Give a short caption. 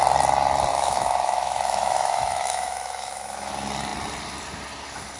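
An excavator working.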